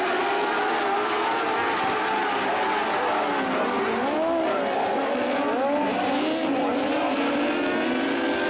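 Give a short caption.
A pack of motorcycle-engined dwarf race cars running laps on a dirt oval. Several engines are heard at once, their pitches rising and falling as the cars accelerate and lift through the turns.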